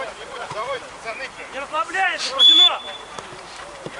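Men's voices calling out on a football pitch, with a short, steady referee's whistle blast about two and a half seconds in.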